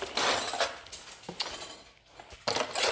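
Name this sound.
dishes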